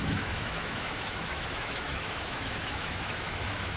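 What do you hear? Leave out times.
Heavy rain falling steadily.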